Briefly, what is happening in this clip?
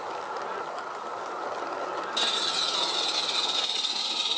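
Small 16mm-scale live-steam garden-railway trains running on their track, with steam hiss from the locomotive.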